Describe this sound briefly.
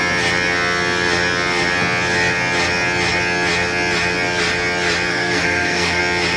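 Electric hair clippers buzzing steadily while cutting short hair.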